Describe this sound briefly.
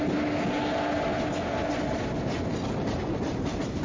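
Passenger train running, heard from an open coach doorway: a steady rumble of wheels on rail with clickety-clack over the joints.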